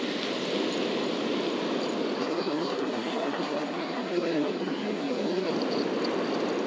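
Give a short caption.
Steady roar of breaking surf and wind on the microphone, with a faint, intermittent ticking from a spinning reel as slack line is reeled in.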